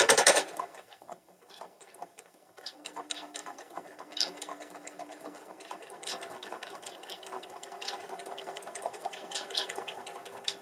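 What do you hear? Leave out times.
Computerised sewing machine stitching a decorative flower pattern with a twin needle.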